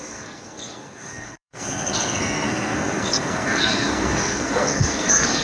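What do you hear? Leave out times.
Many birds calling outdoors at dawn, a busy mix of short high chirps and calls over a steady background hum.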